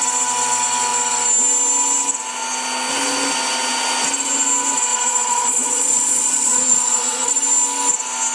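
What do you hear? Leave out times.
CNC router running, its spindle whining steadily as a small engraving bit cuts grooves into a wooden sheet.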